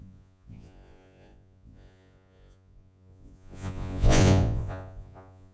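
Srixon ZX hollow-headed, graphite-shafted driving iron striking a golf ball off a hitting mat: one sharp click of impact about four seconds in, followed by a fainter knock about a second later.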